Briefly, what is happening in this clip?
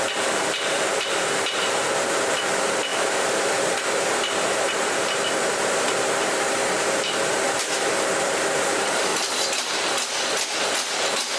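Blacker mechanical spring hammer pounding a red-hot steel carving-tool blank in rapid, repeated blows over a steady machine hum.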